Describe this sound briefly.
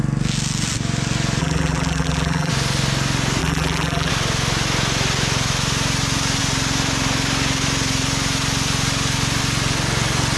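Pressure washer running steadily, its motor and pump giving a constant low hum.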